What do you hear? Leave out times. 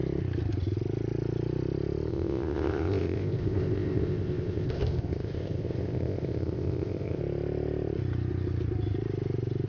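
Pit bike's small engine running under way.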